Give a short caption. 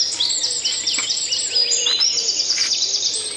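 Birds chirping and trilling continuously.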